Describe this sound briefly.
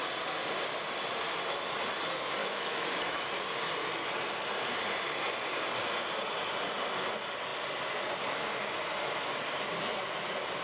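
Gauge 1 model train, a steam locomotive hauling tank wagons, running along metal track: a steady rolling noise with no breaks.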